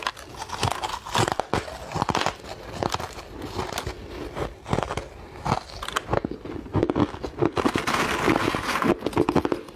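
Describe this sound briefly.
Ice being bitten and chewed close to the microphone.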